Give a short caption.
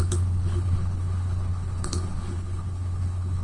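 Computer mouse button clicks.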